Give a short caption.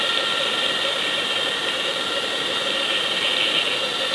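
Steady underwater drone heard through a submerged action camera's housing: an even hiss with a constant high-pitched whine and a few fainter steady hums.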